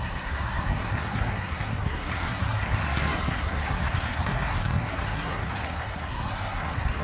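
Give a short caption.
Vintage Fordson tractor engines running steadily as the tractors pull trailing ploughs through stubble, a continuous engine drone over a low rumble.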